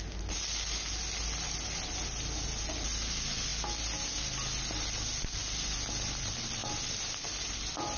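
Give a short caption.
Spices and chopped onion frying in hot oil in a stainless steel kadai.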